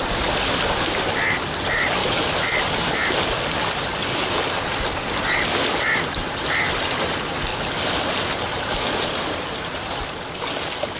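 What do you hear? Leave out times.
Lake water lapping.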